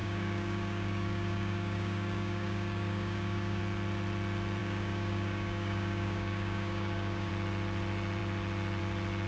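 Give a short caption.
Single-seat FlightStar ultralight's engine and propeller droning steadily in level cruise, an even pitched hum.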